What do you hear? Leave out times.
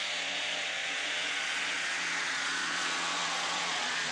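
Supercharged engine of a Dodge Dakota two-wheel-drive pulling truck at full throttle, hauling the sled down the track.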